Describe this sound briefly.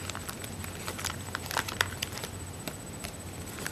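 Plastic-sleeved pages of a card album being turned and handled: irregular crinkling rustles and soft clicks.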